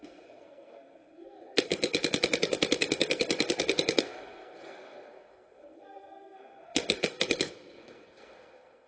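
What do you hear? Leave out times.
Paintball marker firing close by in rapid strings.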